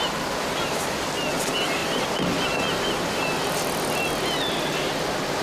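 Outdoor ambience: a steady background hiss with a string of short high chirps, and one sharp knock about two seconds in.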